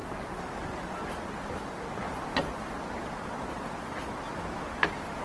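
Steady low rumble of distant city traffic, with two sharp knocks, one about halfway through and one near the end.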